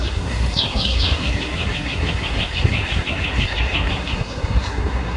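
A small songbird calling: after a few lead-in notes, a rapid, even series of about twenty short, high, down-slurred notes lasting about three and a half seconds. A steady low rumble runs underneath.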